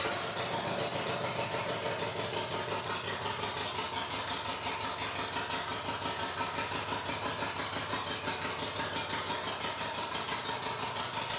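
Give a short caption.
The 2019 Harley-Davidson Iron 883's air-cooled 883 cc V-twin, fitted with an aftermarket exhaust and air cleaner, is started.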